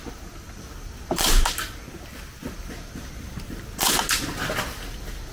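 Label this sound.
airsoft gun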